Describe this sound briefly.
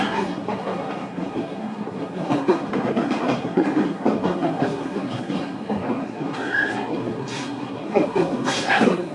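Running noise inside a JR Kyushu 305 series electric train's motor car at speed: a dense rumble from the wheels and bogies, broken by scattered knocks and clicks as the wheels cross rail joints.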